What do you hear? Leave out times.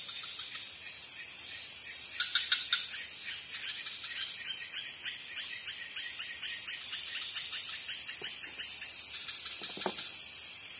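Night chorus of crickets and other insects: a steady high-pitched trill, with runs of rapid pulsed calls that come and go.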